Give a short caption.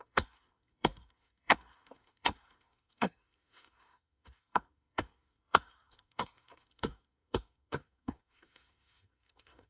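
Hatchet chopping wood.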